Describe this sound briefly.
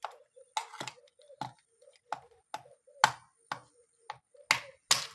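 Small claw hammer cracking the shells of giant land snails on a plastic sheet over concrete.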